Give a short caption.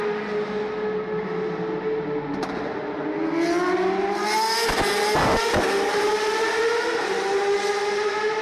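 Open-wheel race cars' engines running at high revs around the circuit, several pitches climbing and falling as they accelerate and change gear.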